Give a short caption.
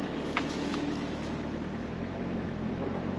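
Cat mini excavator's diesel engine running steadily.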